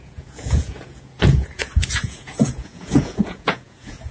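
A dog making a few short whining sounds among footsteps and knocks from handling.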